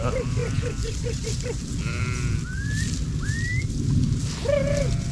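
A flock of sheep bleating, several separate calls overlapping, one a quavering, pulsing bleat about half a second in, over a steady low rumble.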